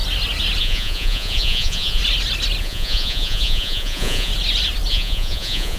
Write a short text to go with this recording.
The sounds of a bush full of sparrows nearby a cow pasture on a windy summer morning. Hupperdange, Spatzen und Kühe, Das Geräusch von einem Busch voller Spatzen nahe einer Kuhweide an einem windigen Sommermorgen. Hupperdange, moineaux et vaches, Le bruit d’un essaim de moineaux à proximité d’une prairie avec des vaches un matin d’été venteux.